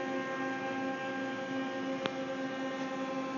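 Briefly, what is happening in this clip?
Steady, even machine hum with several constant tones from the powered-up 1997 Mazak QT-20 CNC lathe, heard at its open electrical cabinet.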